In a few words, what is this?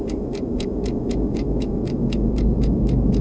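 ticking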